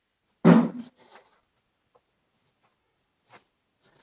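A brief murmur of a person's voice about three-quarters of a second in, then faint, scattered scratchy ticks over near silence.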